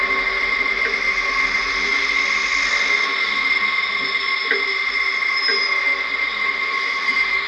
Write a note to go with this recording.
Dual contact microphone recording of a street light pole. Trolleybus electricity lines are also hanging attached to this pole. Resonating hum and traffic noises are heard, as well as clattering noise from a trolleybus passing by.